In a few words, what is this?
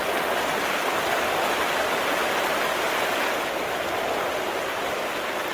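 vehicle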